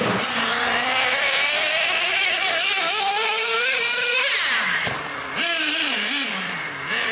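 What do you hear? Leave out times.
Traxxas Revo RC monster truck's small nitro engine buzzing, its pitch rising and falling over and over as the throttle is opened and closed, with brief easings off now and then.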